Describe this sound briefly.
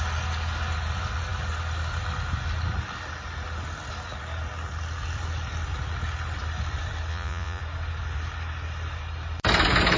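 Tractor engine running steadily with a low drone.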